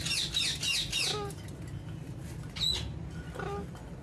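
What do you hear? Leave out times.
Alexandrine parakeets squawking.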